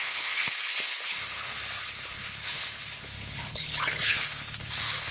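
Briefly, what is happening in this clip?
Water from boiled greens poured into hot oil in a kadai, sizzling hard as it hits.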